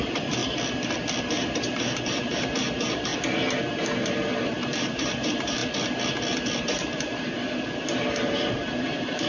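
Stepper motors of a homemade robot arm whining in short runs as the arm drives its joints, with scattered small clicks.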